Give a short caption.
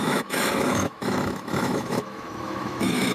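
Hand chisel cutting and scraping into wood turning on a lathe as the inside of a wooden mug is hollowed out. The scraping comes in short, repeated strokes with brief gaps.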